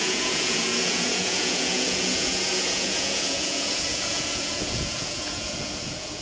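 A rubber-tyred MP14 Paris Métro train runs past and pulls away into the tunnel, its noise fading toward the end. A short low thump comes about five seconds in.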